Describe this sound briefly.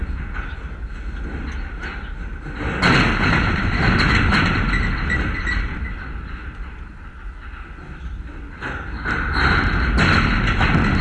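Wind buffeting the camera's microphone.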